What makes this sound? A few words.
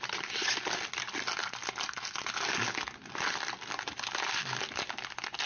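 foil wrapper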